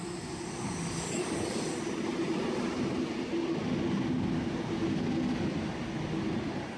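Double-deck electric suburban passenger train running through the station at speed. Wheels on rail and a steady motor hum grow louder, are loudest about three and a half to four and a half seconds in, then fade as it goes away.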